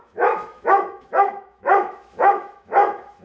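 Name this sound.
dog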